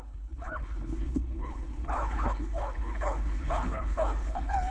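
Dog in a pulling harness giving excited high yips and barks about twice a second, with a longer drawn-out whine near the end: eager to be let go at the start line.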